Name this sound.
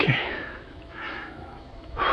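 breathing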